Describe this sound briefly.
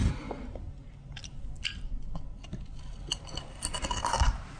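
Close-miked chewing of candy: scattered small crunches and mouth clicks.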